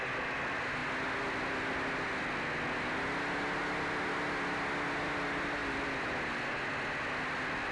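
Quadcopter's four DT750 brushless motors and 11x4.7 propellers running in flight, heard close through the onboard camera's microphone: a loud, dense buzz and rush of air. Its pitch steps up around the middle and falls back a little later as the throttle changes.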